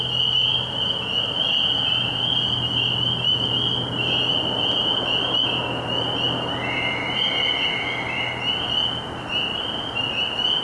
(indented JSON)
{
  "title": "Downe, NJ, USA - toad road",
  "date": "2017-04-12 21:00:00",
  "description": "roadside recording featuring spring peepers and Fowler's toads",
  "latitude": "39.33",
  "longitude": "-75.08",
  "altitude": "22",
  "timezone": "America/New_York"
}